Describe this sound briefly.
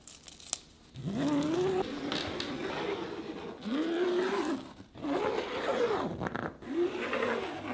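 Scraping and rustling of heavy fabric being handled and marked with chalk along a ruler.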